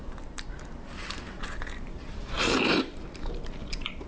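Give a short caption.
Close-miked eating sounds from a large cooked prawn: crackling shell and wet clicks as it is pulled apart and chewed.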